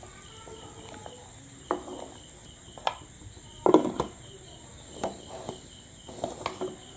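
Aluminium pressure cooker being stirred and closed: a series of metal clinks and knocks as the lid is set on and locked, the loudest about three and a half seconds in, with a sharp metal click near the end at the vent.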